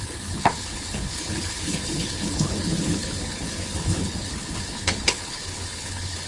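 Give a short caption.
Bacon, onion, pepper, mushroom and tomato filling with ketchup sizzling steadily in a small stainless saucepan on a gas burner, being cooked down to dry it into a thick paste. A few sharp clicks of the wooden spoon against the pan are heard now and then.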